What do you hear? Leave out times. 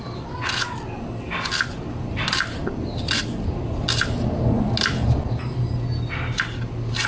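Kitchen knife slicing a red onion on a wooden chopping board.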